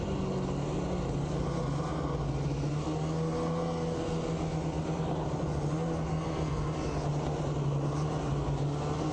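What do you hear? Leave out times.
Polaris 850 Patriot two-stroke snowmobile engine running at a steady cruising speed.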